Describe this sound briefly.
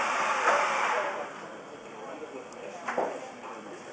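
A loud steady hiss with a faint tone that slowly falls in pitch.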